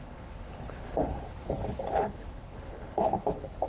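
Hard plastic clicks and knocks from a GoPro camera in its case being handled and fitted together with its mic adapter and mount parts. There is a sharp click about a second in, a few more around two seconds, and a quick run of clicks near the end.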